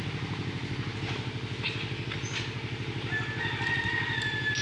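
An engine idles steadily with a rapid, even pulse. Near the end, a single drawn-out, high-pitched call falls slightly in pitch.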